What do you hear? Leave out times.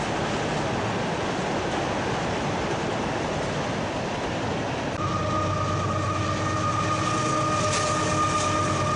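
Freight train of autorack cars rolling past, a steady rumble and clatter of wheels on rail.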